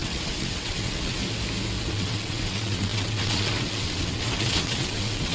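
Heavy rain hitting the windshield and body of a moving vehicle, over the steady low hum of its engine, heard from inside the cab.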